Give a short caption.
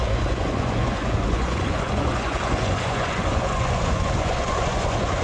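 Bell UH-1D Huey helicopter, its turboshaft engine and two-blade main rotor running steadily as it hovers and flies low just above the ground.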